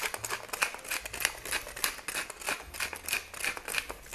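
Pepper mill grinding black peppercorns: a quick, even run of crunching clicks, about five a second, that stops near the end.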